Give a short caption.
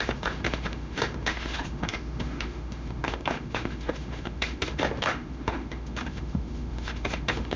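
Tarot cards being shuffled and drawn by hand: a run of irregular short clicks and snaps of card stock.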